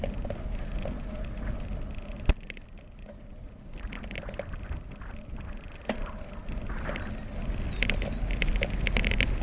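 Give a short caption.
Tyres rolling over a rough dirt track on a fast downhill ride, with constant rattling and knocking from the camera mount and wind buffeting the microphone.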